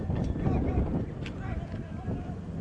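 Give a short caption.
Unclear shouts and calls from footballers on the pitch, heard from the stand over wind rumble on the microphone.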